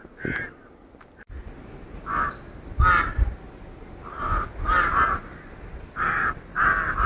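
Crows cawing repeatedly, a series of short harsh calls with a low rumble beneath them from about a second in. The sound cuts off abruptly near the end.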